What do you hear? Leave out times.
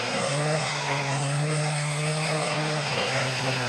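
Off-road 4x4 competition vehicle's engine revved up sharply and held at high revs under load as it climbs a steep dry-dirt slope.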